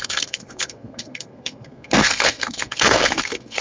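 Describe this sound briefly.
Hockey card pack wrapper being torn open and crinkled by hand: irregular crackling rustles.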